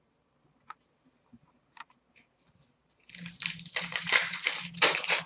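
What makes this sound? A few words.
card pack wrapper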